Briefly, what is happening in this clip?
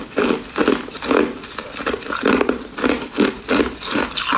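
Thin ice being bitten and chewed.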